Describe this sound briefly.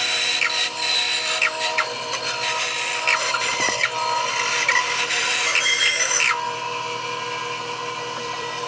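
Bandsaw running with a steady hum while its blade cuts through a thick slab of cherry, a rasping cut.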